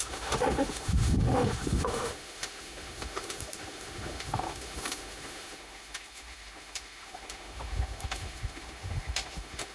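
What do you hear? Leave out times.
Knocks and clicks of hands-on food preparation at a wooden table, with utensils and bowls being handled.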